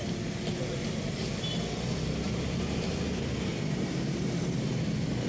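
Steady road traffic noise from cars and motorcycles passing on the street.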